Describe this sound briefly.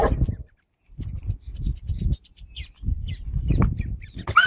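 A dog barking in short outbursts as it guards its food bowl from a donkey.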